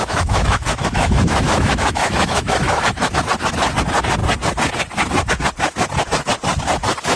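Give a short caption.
Footsteps crunching on packed, deep snow: a fast, steady run of short crunches as someone walks along a trodden path.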